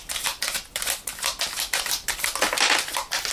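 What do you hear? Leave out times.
A deck of tarot cards being shuffled by hand: a quick, uneven run of card flicks and slaps.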